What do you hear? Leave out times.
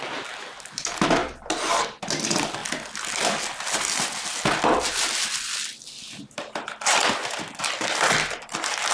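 Cardboard trading-card boxes and their plastic wrapping being handled on a table: irregular rustling and crinkling, with a few sharp knocks as the boxes are moved.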